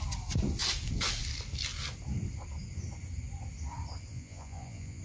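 A few light clicks and knocks of hand tools being handled on a concrete floor in the first two seconds. After that only a faint, steady, high insect chirring remains.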